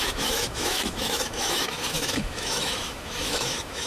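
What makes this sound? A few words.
frame saw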